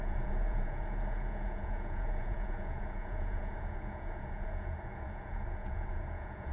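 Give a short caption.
Car driving at a steady speed, heard from inside the cabin: engine and road noise make a steady low rumble.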